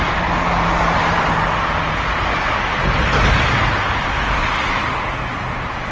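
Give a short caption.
Road traffic: cars and a motorbike driving past on a city street.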